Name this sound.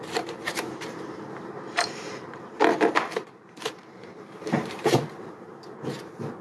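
cordless screwdriver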